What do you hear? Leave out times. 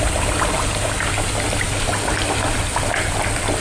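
Breaded chicken cutlets deep-frying in hot oil in a small pan: a steady bubbling sizzle full of small crackles as the coated meat goes into the oil.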